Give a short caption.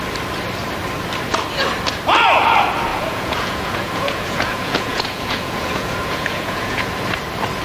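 Indoor tennis arena between points.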